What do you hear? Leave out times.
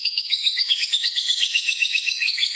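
Lovebird calling.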